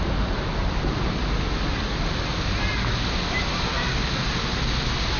Sec., Dunhua S. Rd., Da’an Dist. - Outside shopping mall
Outside shopping mall, Taxi call area
Sony PCM D50+ Soundman OKM II